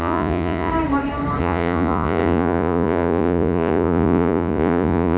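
Commuter train running, heard from inside the carriage, with a rising rush of noise and rail clatter in the second half as another train passes close alongside.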